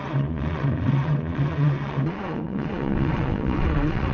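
The starter motor cranks the 1957 Case 310 Terratrac's engine in a slow, even rhythm of about two pulses a second, on starting fluid, and the engine does not fire.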